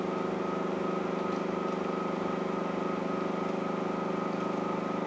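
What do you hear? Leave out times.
Bottom-load water cooler's bottle pump running with a steady, even hum while priming the cold side. It is drawing water up from the bottle and has not yet delivered a steady stream.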